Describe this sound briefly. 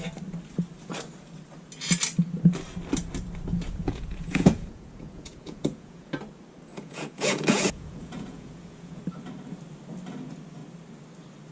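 Sheet-metal breaker-panel cover being handled and fastened on: clicks, knocks and scrapes of metal.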